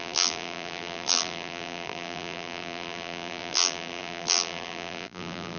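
Small hobby micro servo whirring briefly four times, in two pairs, each a short hissy zip as it swings one way and then back. The light sensor driving it is being shaded and uncovered by a fingertip, so each pair is the servo locking and releasing the hinge.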